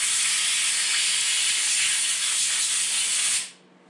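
Compressed air hissing from a blow gun as it blasts dust out of the clutch side of a Stihl MS 250 chainsaw: one loud, steady hiss that cuts off suddenly a little before the end.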